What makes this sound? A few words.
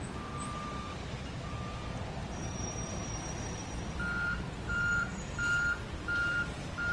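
wheel loader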